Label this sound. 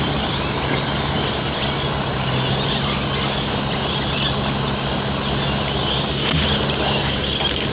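golf club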